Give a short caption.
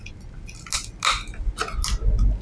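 Sharp, irregular plastic clicks and taps as a smartphone's display frame is pried and handled with a plastic pry card.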